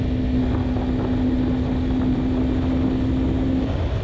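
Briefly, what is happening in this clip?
Motorcycle cruising at highway speed: the engine runs steadily under a heavy rush of wind on the microphone.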